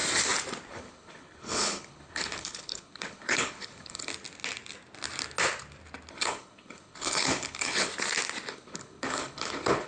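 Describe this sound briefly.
Brown packing tape and foam wrapping on a parcel being cut open with scissors and torn apart, with crinkling and tearing of the plastic tape and foam.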